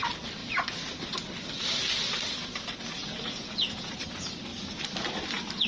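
A flock of chickens clucking softly while they peck at feed, with short calls scattered throughout and a few high, sliding chirps.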